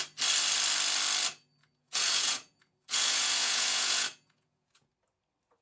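A DeWalt cordless impact driver hammering on a McCulloch 110 chainsaw's clutch nut in five bursts: two short, one of about a second, a short one, then another of about a second. The nut does not break loose while only engine compression holds the crankshaft.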